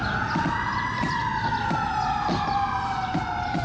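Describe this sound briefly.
Several sirens wailing at once, their tones rising and falling in slow overlapping sweeps.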